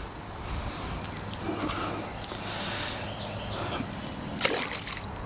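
A steady insect chorus holding one high pitch throughout, with low rumbling noise underneath. About five seconds in comes a brief rustling burst.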